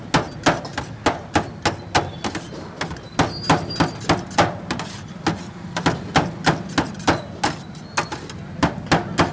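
A metal blade striking a flat iron griddle in quick, uneven chops, about three a second with a couple of short pauses, as cooked chicken is chopped up on it.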